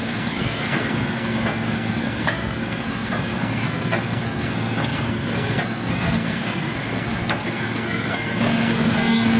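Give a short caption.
Sawmill log-handling machinery running: conveyors, chains and motors making a loud, steady industrial din over a constant low hum, with scattered clatter.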